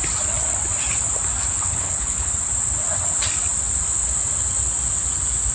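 Steady, high-pitched chorus of insects such as crickets: one unbroken shrill drone with no pauses.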